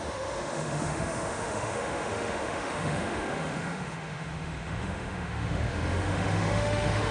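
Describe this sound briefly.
Diesel tractor engine working under load as it pulls a mouldboard plough through pasture soil. It grows louder as the tractor comes close.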